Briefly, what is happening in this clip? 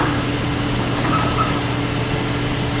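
Steady mechanical hum of room machinery.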